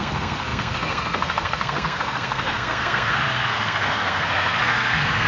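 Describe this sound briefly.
Indistinct voices of people milling about, over a steady low rumble of outdoor background noise.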